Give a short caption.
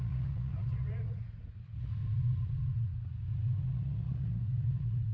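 Toyota Tacoma pickup engine revving in repeated swells as the truck crawls over boulders under throttle.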